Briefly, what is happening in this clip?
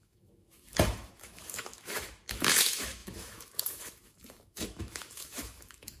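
Glossy slime with clay mixed in being squeezed, stretched and folded by hand, giving irregular wet squelches and crackling pops.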